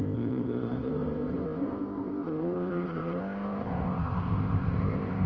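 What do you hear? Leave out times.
A 2010 Triumph Street Triple R's 675 cc inline three-cylinder engine heard while riding, with wind and road noise.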